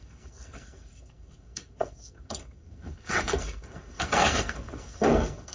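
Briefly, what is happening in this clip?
Clicks and knocks of wires and a plastic electrical junction box being handled overhead.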